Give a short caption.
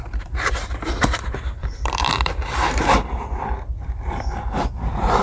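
Paperboard toothpaste carton being torn open and handled.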